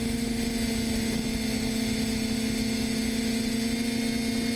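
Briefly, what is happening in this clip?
Spidex V2 multirotor drone's brushless motors and propellers humming steadily, recorded by the GoPro carried on the craft itself; the pitch wavers slightly as the motors adjust.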